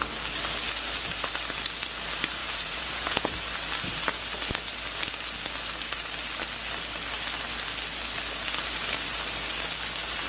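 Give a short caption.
Steak sizzling on a grill over open flame: a steady hiss of fat frying, with scattered crackles and pops.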